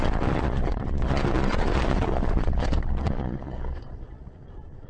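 Car crashing off an icy road and tumbling through snow, recorded by its own dashcam: constant crashing, scraping and knocks, loud enough that the recording distorts. The noise breaks off about three seconds in, leaving a much quieter steady noise as the car comes to rest.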